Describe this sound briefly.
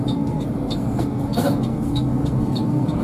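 Steady low engine and road noise inside the cabin of a moving three-axle coach.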